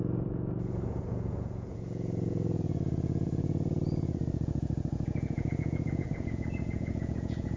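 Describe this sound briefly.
Cruiser motorcycle engine running at low speed.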